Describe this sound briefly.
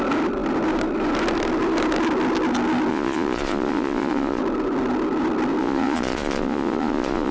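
Loud, steady road noise while riding: a constant drone over a rushing hiss, with scattered short rattles and clicks.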